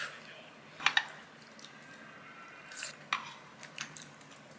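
Tableware sounds at a meal: wooden chopsticks and a spoon clicking against ceramic bowls and a soup pot, with small wet sounds. There are two sharp clicks about a second in and a few lighter knocks and short swishes later.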